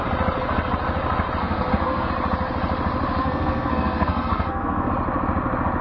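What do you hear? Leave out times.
Stationary single-cylinder diesel engine running steadily, belt-driving a large circular saw that rips coconut-palm (glugu) wood into boards, the blade cutting through the wood without a break.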